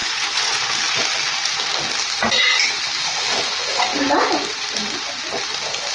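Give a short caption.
Egg omelette with onion and tomato frying in oil in a pan: a steady sizzle that slowly fades, with occasional scrapes and taps of a spatula against the pan.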